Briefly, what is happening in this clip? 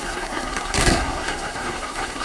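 A wooden spatula stirring chunks of chicken and potato in broth in a pan: wet sloshing and scraping, with a few sharp knocks of the spatula against the pan.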